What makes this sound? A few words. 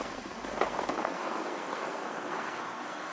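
car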